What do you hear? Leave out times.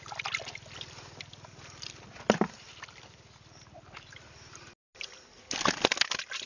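Muddy water sloshing and splashing as hands grope through a small water-filled hole in the ground, in irregular sudden splashes.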